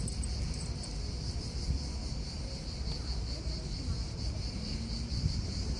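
Steady, high-pitched chirring of summer insects with a slight pulse, over a low background rumble.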